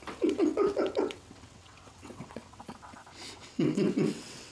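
Two short runs of a person's laughter, about half a second in and again near the end, each a quick string of four or five chuckles.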